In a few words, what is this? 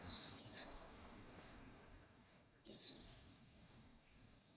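white-eye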